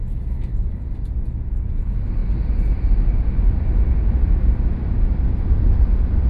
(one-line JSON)
{"title": "Yangmei City, Taoyuan County - Taiwan High Speed Rail", "date": "2014-01-30 19:15:00", "description": "Taiwan High Speed Rail, from Taoyuan Station to Hsinchu Station, Binaural recordings, Zoom H4n+ Soundman OKM II", "latitude": "24.90", "longitude": "121.08", "timezone": "Asia/Taipei"}